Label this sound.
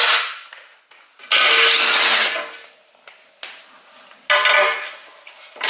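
cordless driver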